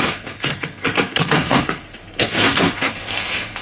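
Packing tape and plastic wrap being cut and torn on a cardboard shipping box, with an irregular run of crackles, scrapes and knocks as the box is handled.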